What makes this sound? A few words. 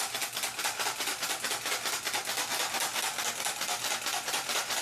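flour sifter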